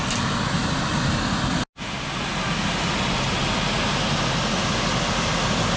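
Steady loud rushing of air, even and unbroken except for a brief total cut about one and a half seconds in.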